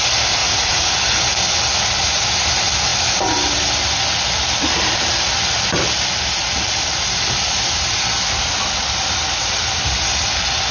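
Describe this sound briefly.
Diced bacon sizzling steadily in a hot pan, with occasional clicks and scrapes of a wooden spatula stirring it.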